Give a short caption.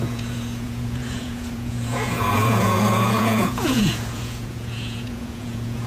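A man snoring in his sleep.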